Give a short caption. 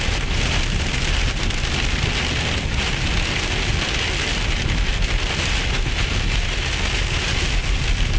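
Heavy rain pelting a car's windshield and roof, heard from inside the cabin, with a steady low hum underneath.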